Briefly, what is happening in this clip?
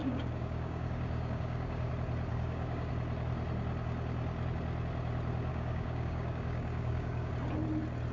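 Diesel engine of heavy work machinery running steadily.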